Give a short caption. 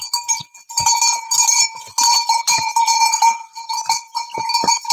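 A neck bell on a walking dromedary camel, clanking irregularly with each step and ringing on one note between strikes.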